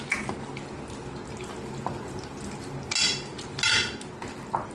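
Hands rubbing salt and lemon juice into a raw, skinned whole chicken on a steel plate: soft wet squelches of flesh, with two louder sharp wet smacks a little past the middle, about a second apart.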